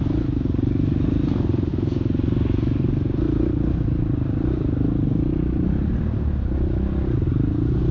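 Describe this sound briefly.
Dirt bike engine running hard under throttle, its pitch rising and falling as the rider works the throttle.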